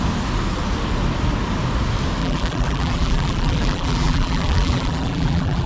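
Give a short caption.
Road traffic running past on rain-wet streets, a steady noise with a deep low rumble.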